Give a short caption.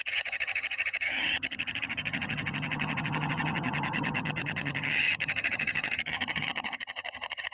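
Kingfisher nestlings giving an unbroken, rapid, rattling call, harsh and agitated.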